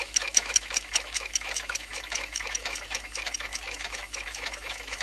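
Many clocks ticking together, a quick, overlapping ticking of several a second that grows fainter after about two seconds.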